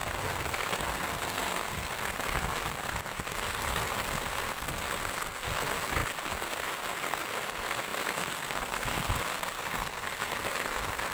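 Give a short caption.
Steady rain falling on fields and leafy plants, an even hiss.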